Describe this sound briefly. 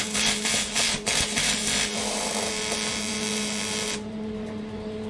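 TIG welding arc running steadily with a crackly hiss as a bracket is welded.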